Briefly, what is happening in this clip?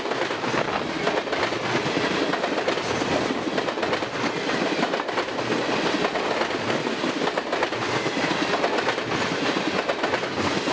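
Loaded freight cars (tank cars and covered hoppers) of a passing manifest train rolling by close at speed. The steel wheels on the rail make a steady, loud run of noise full of rapid clicking.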